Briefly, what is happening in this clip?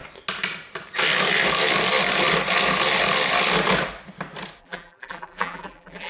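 Ratchet wrench working a bolt on a pinball machine's leg.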